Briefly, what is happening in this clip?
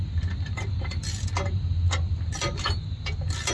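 Hand wrench work on the bottom lock nuts of a Sumo Springs bracket.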